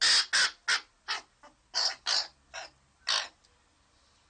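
Raven calling repeatedly: about ten short, harsh calls in quick succession over the first three and a half seconds, then it stops.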